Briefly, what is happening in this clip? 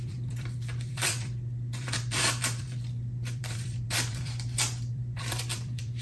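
A dull knife blade pushed through phone book paper, snagging and tearing it in short, irregular rips and crinkles rather than slicing cleanly. The edge is too dull to cut the paper easily and needs sharpening. A steady low hum runs underneath.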